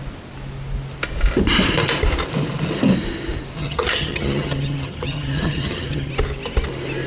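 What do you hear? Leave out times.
Sniffing and breathing close to the microphone, with rustling and a few sharp clicks from climbing rope and a metal carabiner being handled.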